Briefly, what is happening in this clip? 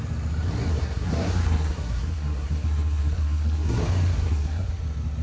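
2023 Honda Transalp 750's parallel-twin engine breathing through an Akrapovic slip-on silencer with its riveted-in baffle, starting up and idling.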